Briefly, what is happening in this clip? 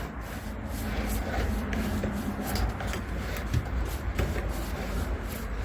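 A paint roller on an extension pole rolling deck stain onto wooden deck boards.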